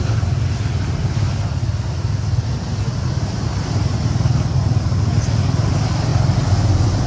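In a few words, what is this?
ambient noise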